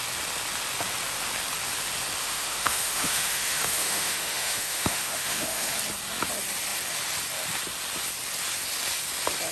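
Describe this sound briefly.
Sliced boiled pork ear and cheek sizzling steadily as they are stir-fried in a hot pan, with small clicks and scrapes from a wooden spatula stirring them.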